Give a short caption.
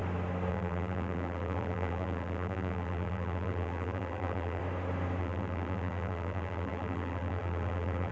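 Cabin drone of a Dash 8-Q400 turboprop in flight: a steady low propeller hum with higher tones over a hiss of airflow.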